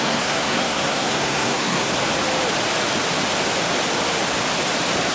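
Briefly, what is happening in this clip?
Waterfall cascading down a sloping rock face, a loud, steady rush of white water close by.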